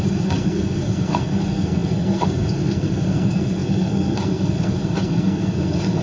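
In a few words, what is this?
frying bacon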